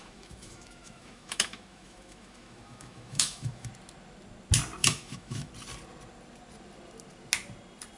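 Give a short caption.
Irregular sharp clicks and taps, a dozen or so, from a precision screwdriver and a plastic pry tool working on the plastic and metal parts of a Samsung Galaxy A70 smartphone's frame during disassembly.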